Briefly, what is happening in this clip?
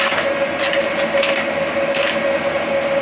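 Hand rummaging through small metal parts and a plastic bag in a cardboard box, with irregular bursts of clinks and rustles. A steady hum runs underneath.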